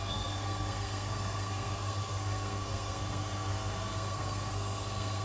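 Handheld hot air rework gun blowing steadily at an ECM circuit board with a constant low hum, heating a faulty voltage-regulator IC to desolder it.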